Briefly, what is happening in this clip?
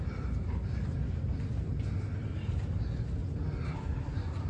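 Steady low rumble inside a concrete tunnel as people walk through it, with faint scattered footfalls and distant voices over it.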